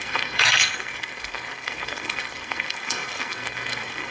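Pan of pinto beans and greens simmering on low heat, a steady soft bubbling hiss. A brief loud rustling noise comes about half a second in, and a single light click, like a fork touching the pan, about three seconds in.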